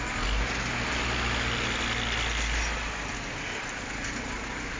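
A city bus drives past close by, its engine rumble loudest for the first three seconds and then easing off, over a steady noise of street traffic. A short thump sounds about half a second in.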